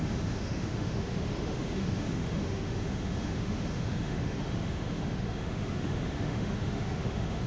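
Helicopter in flight heard from inside the cabin: a steady, loud, low rumble of the engine and rotor.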